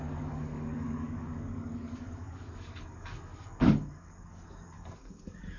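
A motor vehicle's engine hum fading away over about three seconds, then a single sharp knock a little under four seconds in, over a steady high insect drone.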